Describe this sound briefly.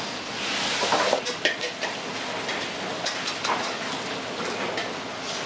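Food stir-frying in a wok: a steady sizzle broken by quick, irregular clanks and scrapes of a metal utensil against the pan.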